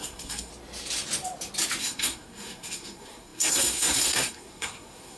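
Plastic dishes being handled at a kitchen sink and dish rack: a few light knocks and rattles, then a louder clatter lasting under a second, a little past the middle.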